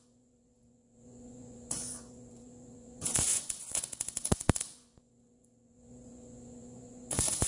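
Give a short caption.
Wire-feed welder arc crackling in four bursts as short welds are laid on a broken push-mower axle bracket.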